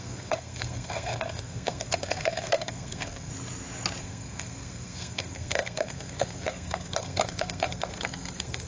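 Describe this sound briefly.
Irregular sharp clicks and cracks as the dust cover of an old rear shock absorber is cut off by hand.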